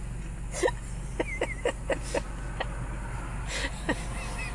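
Steady low hum of a car's engine and cabin, with a few light, irregular clicks over it.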